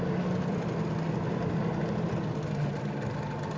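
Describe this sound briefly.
Electric blower on a coal forge running, blowing air into a freshly lit fire of green coal.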